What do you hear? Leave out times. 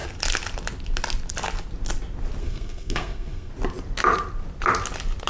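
A small plastic sachet of slime powder crinkling as it is torn open by hand.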